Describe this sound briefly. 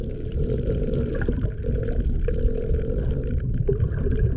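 Underwater sound of a freediver's duck-dive.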